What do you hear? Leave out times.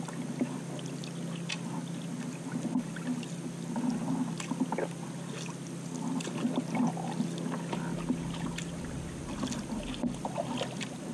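Kayak paddling: water splashing and dripping from the paddle strokes over a steady low hum of water and air, with a few sharper knocks.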